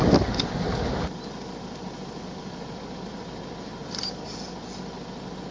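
Open safari vehicle driving, with wind buffeting the microphone. About a second in this cuts off abruptly to a quieter, steady low engine hum of the vehicle idling, with a faint short chirp near the end.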